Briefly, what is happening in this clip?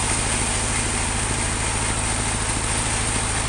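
Portable band sawmill running steadily, with its band blade cutting through a teak log in spells that add a bright, loud hiss.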